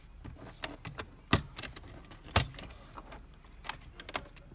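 Plastic interior trim clips snapping loose as the shift-surround trim bezel of a Chevy Cruze is pried up by hand and with a plastic panel tool. There are two sharp snaps about a second apart near the middle, with lighter plastic ticks and rattles between them.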